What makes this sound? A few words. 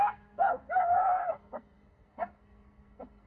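dog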